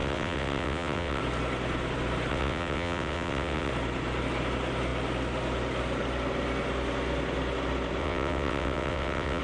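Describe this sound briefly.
Diesel engine of a TerraGator 3244 slurry applicator idling steadily up close.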